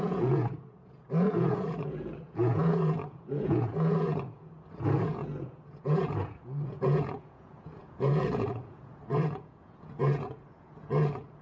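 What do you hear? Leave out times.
Male lion roaring in a long bout: several drawn-out roars that each fall in pitch.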